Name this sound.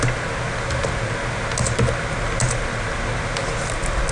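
computer keyboard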